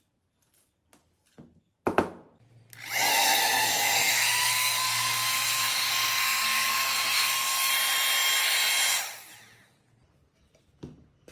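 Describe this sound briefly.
Homemade PVC-pipe vacuum cleaner, a high-speed RS380 DC motor spinning a hair-dryer fan, switched on.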